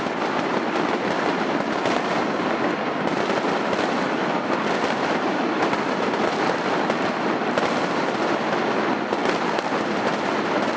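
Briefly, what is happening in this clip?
Fireworks crackling overhead.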